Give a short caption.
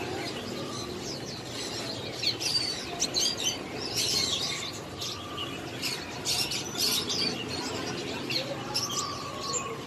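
Many small caged birds chirping and twittering in a dense, continuous chorus.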